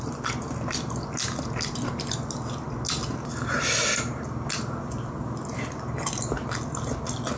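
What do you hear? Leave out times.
Close-up eating sounds: chewing and many small clicks and scrapes of a plastic utensil in a paper cup of spicy Carbo Buldak rice.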